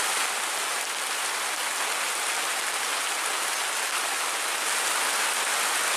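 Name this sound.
rain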